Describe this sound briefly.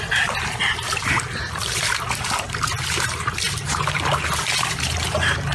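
Water splashing and sloshing in a plastic tub as a French bulldog sits and shifts about in it, with many small irregular splashes.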